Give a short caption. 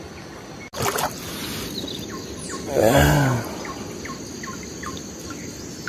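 Outdoor rural ambience with scattered short bird chirps.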